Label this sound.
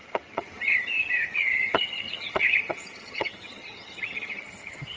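bird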